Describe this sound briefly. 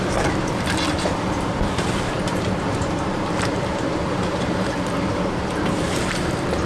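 Gloved hands tossing and squeezing chili-seasoned napa cabbage in a large stainless steel bowl: wet squishing and rustling, with a few sharp clicks. A steady background hum runs underneath.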